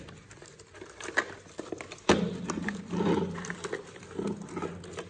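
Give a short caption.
A bagged set of plastic sand toys being handled: irregular crinkling and rustling of the plastic mesh net bag, with clicks and light knocks of the hard plastic pieces against each other.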